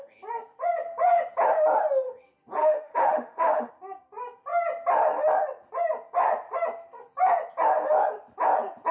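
A dog barking over and over, two or three short pitched barks a second with a couple of brief pauses: demand barking at a ball stuck under the couch that it cannot reach.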